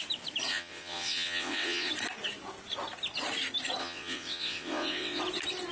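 A small flock of hens and chicks: chicks peeping in many short, falling high chirps, hens clucking with a low drawn-out call about one and a half seconds in and again near the end, and sharp taps of beaks pecking feed on a tiled floor.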